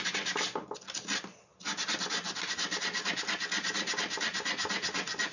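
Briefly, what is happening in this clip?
Steel jaws of a rusted Knipex side cutter rubbed rapidly back and forth on a flat abrasive surface, a scratchy rasp that runs in long spells broken by short pauses, grinding off rust and black metal dust.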